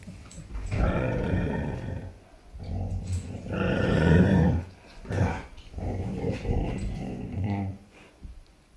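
Dogs play-fighting, growling in rough stretches of a second or two, one after another, dying away near the end.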